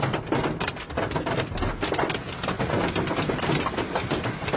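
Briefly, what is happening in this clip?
Hail and rain falling hard: a dense, steady patter of many small impacts on a hard surface.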